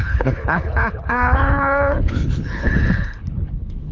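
Wind rumbling on the microphone, with a single drawn-out vocal sound from a person lasting just under a second, partway through.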